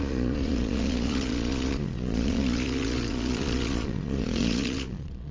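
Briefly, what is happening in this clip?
2005 Suzuki RM-Z 450's single-cylinder four-stroke engine being ridden, revving up and down over and over as the throttle is opened and closed.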